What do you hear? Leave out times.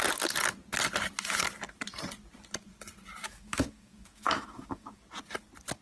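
A foil Pokémon trading card booster pack being torn open.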